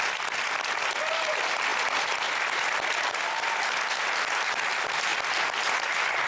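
Studio audience applauding steadily, with a faint voice or two in the crowd, dying away near the end.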